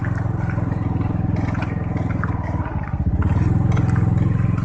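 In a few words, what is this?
motorcycle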